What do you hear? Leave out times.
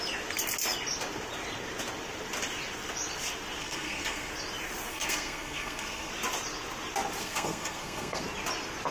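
Scattered light clicks and rattles of a Studiomaster power amplifier's sheet-metal top cover being lifted off and handled, over steady low background noise.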